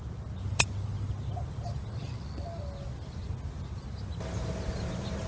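A single sharp click of a 56-degree wedge striking a golf ball on a chip shot, about half a second in, over a faint low wind rumble. A few faint bird chirps follow.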